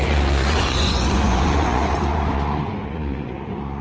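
A loud truck passing close by: a deep rumble and rushing road noise that swell over the first second and fade away about three seconds in.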